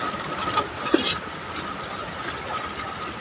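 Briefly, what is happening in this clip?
Hand-eating sounds: fingers picking at fried fish and rice, with small mouth and chewing clicks.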